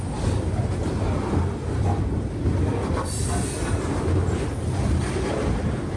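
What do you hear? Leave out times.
Freight train of covered hopper cars rolling past: the steady rumble and clatter of steel wheels on the rails, with high squeals from the wheels rising briefly several times.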